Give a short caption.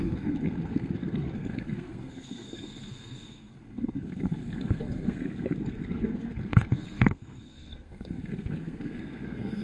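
Scuba diver breathing through a regulator underwater: a short hiss on each inhale.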